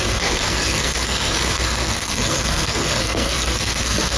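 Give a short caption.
Grated ginger, green chillies and cumin sizzling in hot oil in a metal kadhai.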